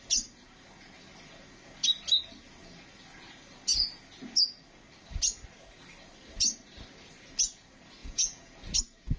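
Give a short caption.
Male crimson sunbird calling.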